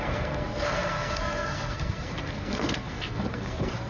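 Outdoor ambience with a steady low rumble and a brief whining tone about a second in.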